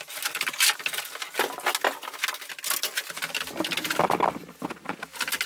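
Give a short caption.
Scattered clicks and knocks as a drywall sheet is handled and raised on a drywall lift.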